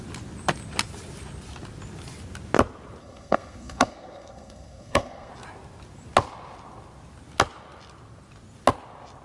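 Axe swung overhead, its back striking the top of a wooden fence post to drive it into the ground: about seven heavy wooden blows, roughly one every second and a quarter, starting about two and a half seconds in, after two light knocks.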